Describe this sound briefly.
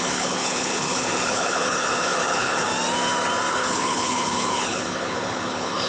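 Whine and hum of a radio-controlled model tipper trailer's electric hydraulic pump raising the loaded bed to dump soil.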